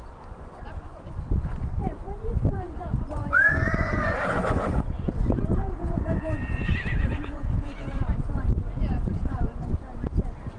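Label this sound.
horse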